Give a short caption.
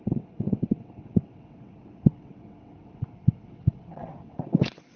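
Cloth strips and brushes of an automatic car wash slapping against the car's glass and body, heard from inside the car as irregular thuds.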